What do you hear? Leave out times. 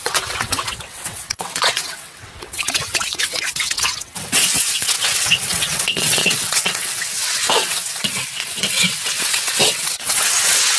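Pork ribs cooking in a large iron wok. Utensils clack and scrape against the metal.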